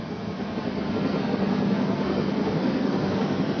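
Motorboat outboard engine running with a steady drone under a rushing noise of wind and sea, growing slightly louder.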